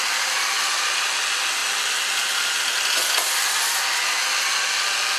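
A steady, even whirring hiss with faint high tones running through it, unchanging throughout.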